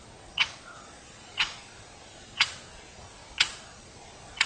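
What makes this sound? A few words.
clock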